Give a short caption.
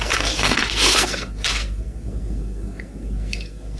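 Candy wrappers being torn open and unwrapped by hand: the crinkle and tear of a chocolate bar's foil and paper wrapping, and of a small plastic wrapper.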